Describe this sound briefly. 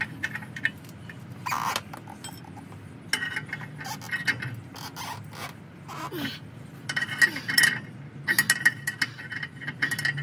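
Ratchet wrench on an extension turning the screw of a torsion bar unloading tool, with irregular clusters of metallic clicks and clinks.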